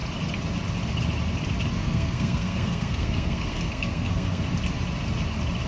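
Rain falling in a thunderstorm, with scattered ticks of drops over a steady low rumble.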